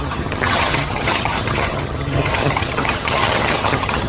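Clear plastic bag crinkling and rustling as a child's hand rummages inside it and pulls out pieces, with a single soft thump about two seconds in.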